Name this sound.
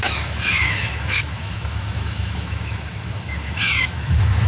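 birds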